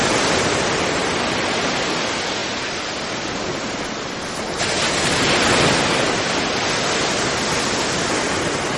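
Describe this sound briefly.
Sea waves breaking on a beach.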